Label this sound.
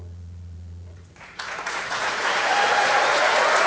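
applause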